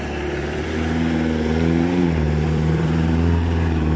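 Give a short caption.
Old flat-fender jeep's engine revving up and down under load as it climbs a muddy, rutted track.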